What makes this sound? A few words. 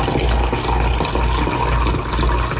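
water tap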